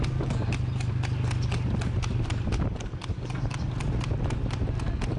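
Harness horse trotting on a paved road, hooves clip-clopping at a quick, even beat of about four or five a second, over a steady low hum.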